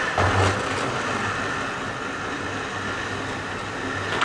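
OO gauge model HST train running along the track: a steady low motor hum and whine with wheel-on-rail noise, and two louder clicks, about half a second in and near the end.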